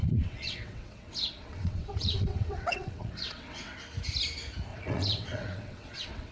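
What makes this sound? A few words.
bird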